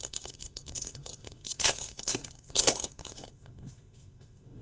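A trading-card pack's foil wrapper being torn open and crinkled by hand: a run of crackly rips, two of them louder about two and three seconds in, dying down over the last second or so.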